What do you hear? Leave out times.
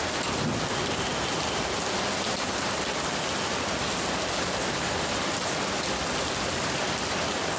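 Steady rain falling, a continuous even hiss with a few sharper drop ticks.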